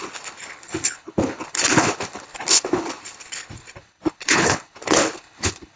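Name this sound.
shrink wrap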